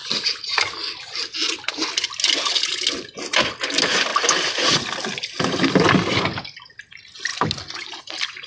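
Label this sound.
fish trap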